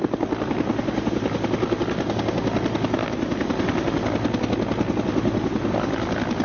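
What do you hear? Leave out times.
Bell UH-1 "Huey" two-bladed military helicopter hovering low, its main rotor giving a steady, rapid blade beat over the turbine, while it hoists a casualty stretcher on a cable.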